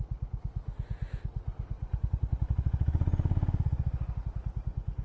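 Honda CB350RS's single-cylinder engine running at low revs as the motorcycle rolls slowly, an even beat of about ten exhaust pulses a second. It swells louder about two and a half seconds in, then eases back.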